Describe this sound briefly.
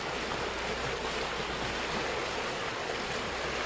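Rapids on the Vizla river at spring flood level: water pouring over low dolomite ledges in a steady, even rush.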